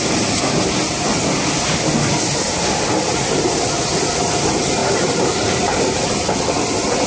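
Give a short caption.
Steam locomotive hissing steam as it runs in with its train.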